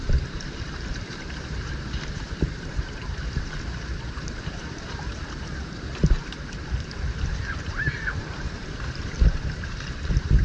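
Water lapping and gurgling against a moving boat's hull, over a steady low rumble with a few low thumps now and then.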